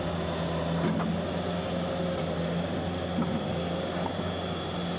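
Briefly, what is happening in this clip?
Bobcat T650 compact track loader's diesel engine running steadily while the machine raises its bucket and drives about, with scattered clanks from the tracks and loader arms.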